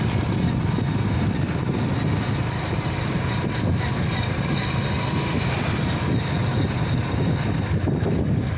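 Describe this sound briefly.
Motorcycle engine running under way, with road and wind noise on the microphone.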